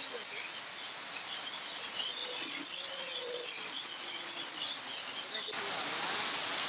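Hailstones falling thickly and clattering on a paved street and tiled pavement, a dense high-pitched patter of ice hitting hard ground. About six seconds in, the sound changes suddenly to a smoother, steady hiss.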